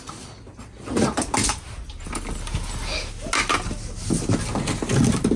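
Scattered knocks, clatters and rustles of household objects being handled and moved, with one sharp knock a little past the middle.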